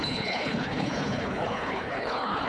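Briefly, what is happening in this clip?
Basketball game in a gym: the ball dribbling and bouncing on the hardwood court, with short high sneaker squeaks, under steady voices of players and spectators, echoing in the large hall.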